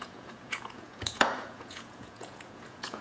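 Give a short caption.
A person chewing and biting crispy naan bread topped with tomato and sauce, close up: scattered short crunches and wet mouth clicks at irregular intervals, a handful louder than the rest.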